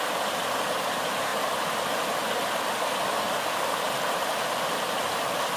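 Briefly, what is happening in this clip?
Floodwater rushing and churning in white-water waves over a submerged concrete path, a steady loud rush of fast water.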